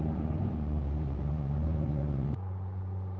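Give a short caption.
A vehicle engine running, its sound sitting low.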